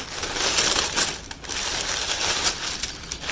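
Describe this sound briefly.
Brown kraft paper wrapping crinkling and rustling in irregular stretches as a package is handled and unwrapped.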